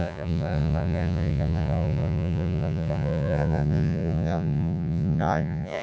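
An engine running steadily close by, a low hum whose pitch creeps up slightly over several seconds, with voices over it.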